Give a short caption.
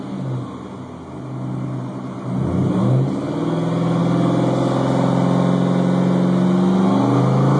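2008 Jeep Grand Cherokee SRT8's 6.1-litre HEMI V8 exhaust, through a Magnaflow muffler with the resonator deleted. It idles steadily.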